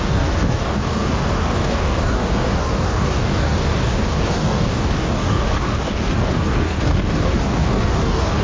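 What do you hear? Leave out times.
Cessna 172 in flight: its engine and propeller make a steady drone, mixed with rushing air noise.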